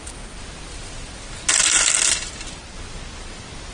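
A handful of short, thin copper wire pins clinking together in a brief jingling burst, a little under a second long, about two seconds in.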